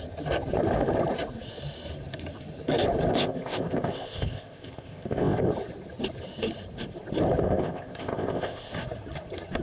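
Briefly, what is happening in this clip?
Underwater scuba breathing.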